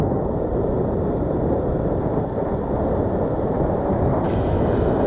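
Steady low rumble of wind buffeting the microphone, with road noise from a moving motorcycle.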